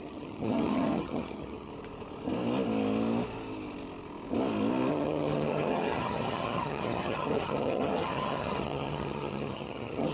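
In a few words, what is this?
dirt bike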